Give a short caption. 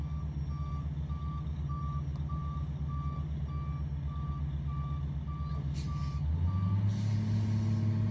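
Dump truck backup alarm beeping steadily over the drone of heavy diesel engines as the truck reverses.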